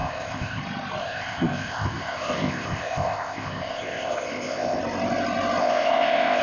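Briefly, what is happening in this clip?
Massey Ferguson 375 tractor's diesel engine pulling hard as it drags a 13-tine cultivator set to full depth (lever fully down), a steady labouring drone under heavy load.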